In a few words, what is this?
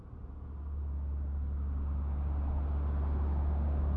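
dump truck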